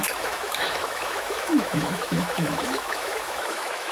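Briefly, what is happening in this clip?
A person's wordless voice.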